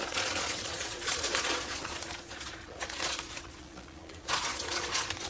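Packaging crinkling and rustling in an irregular run as items are lifted and handled out of a box, over a faint steady hum.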